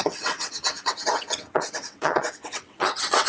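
Chalk writing on a chalkboard: a quick, irregular run of short scratching strokes as letters are written.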